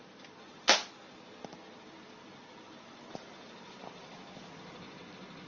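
A slice of buttered toast dropping off a worktop edge onto carpet: one short, sharp sound about half a second in, followed by a few faint ticks.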